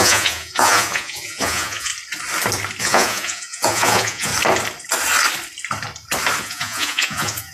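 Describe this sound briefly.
Small whole vegetables frying in hot oil in a steel pan: the oil crackles and spits in scattered sharp pops.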